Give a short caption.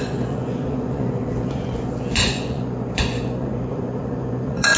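A metal spoon clinking against a dish of broccoli salad.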